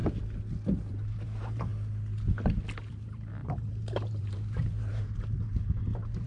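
Scattered clicks and knocks of a baitcasting reel and rod being handled, over a steady low hum.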